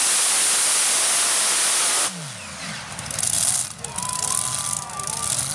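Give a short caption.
Pulling tractor's engine at full throttle under load.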